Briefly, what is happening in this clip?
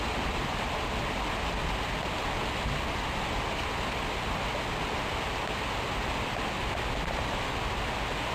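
Heavy rain falling steadily, a constant hiss.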